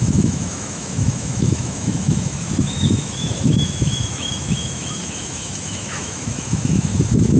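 Outdoor ambience: a steady high-pitched drone of insects, over irregular low rumbles and bumps. About three seconds in, a short run of quick high chirps falls slightly in pitch.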